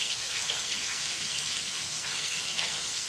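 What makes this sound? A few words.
hiss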